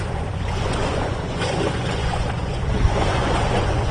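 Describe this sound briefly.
Steady low drone of a boat's engine under a rush of water and wind.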